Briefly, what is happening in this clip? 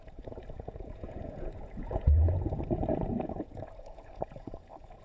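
Water heard by a submerged camera: sloshing and gurgling bubbles, dull and low.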